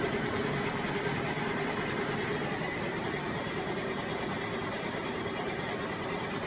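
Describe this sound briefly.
Mack E6 inline-six diesel engine sounding steadily.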